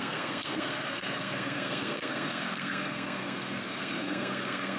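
A cat chewing a scrap of boiled chicken, with a few short, sharp clicks in the first two and a half seconds over a faint, steady background.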